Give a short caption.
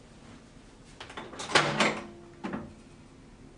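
Instant ramen being made in a ceramic bowl.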